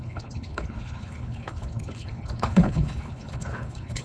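Old automatic transmission fluid dripping from the open drain hole into a catch pan half full of fluid, a steady scatter of small drips. About three seconds in comes one louder short knock.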